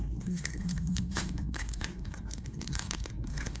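Foil wrapper of a Pokémon Darkness Ablaze booster pack being torn open and crinkled by hand: a run of small crackles, with one louder crackle about one and a half seconds in. The pack tears open easily.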